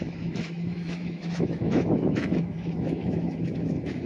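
Wind buffeting the microphone in gusts, with a steady low hum underneath.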